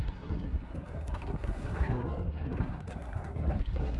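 Mountain bike riding fast down a bumpy dirt trail: wind buffeting the action camera's microphone over a low rumble of tyres on dirt, with irregular knocks from the bike going over the ground.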